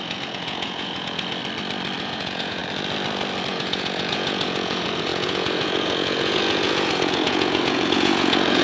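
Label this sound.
chainsaw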